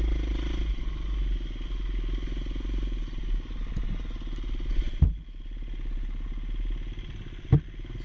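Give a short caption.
Dirt bike engine running on a wooded trail ride.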